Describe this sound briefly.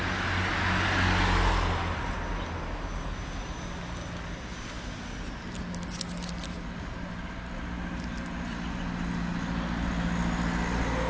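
Street traffic: a car passes close by.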